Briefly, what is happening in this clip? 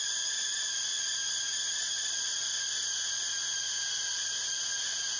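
Rebuilt engine running on a test stand with a loud, high-pitched whine over it.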